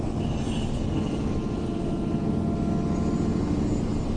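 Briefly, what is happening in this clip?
Inside a moving 2014 MAN Lion's City CNG bus: its E2876 natural-gas engine and ZF Ecolife automatic transmission whining over a heavy low rumble.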